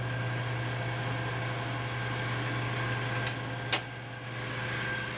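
Rescue truck's diesel engine idling with a steady drone, heard close by at an open equipment compartment. A single sharp click about three and a half seconds in.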